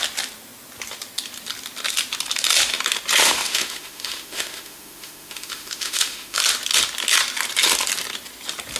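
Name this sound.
foil wrapper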